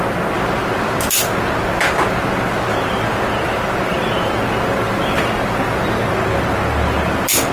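Bonsai pruning scissors snipping twigs off a Ficus microcarpa bonsai: a sharp snip about a second in, a softer one shortly after, and another sharp snip near the end, over a faint steady hiss.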